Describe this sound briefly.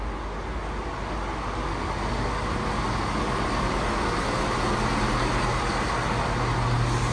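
An East Midlands Railway Class 170 Turbostar diesel multiple unit runs into the platform and stands with its diesel engines running.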